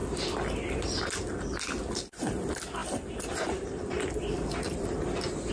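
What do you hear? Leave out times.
Close-miked chewing and wet mouth smacking of a big handful of spicy mutton biryani eaten by hand.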